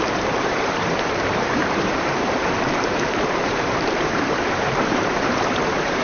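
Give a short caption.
Forest river flowing, a steady even rushing of water.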